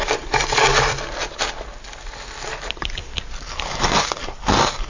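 Powdery ice coated in matcha powder being bitten and chewed: a string of irregular crunches, the loudest about a second in.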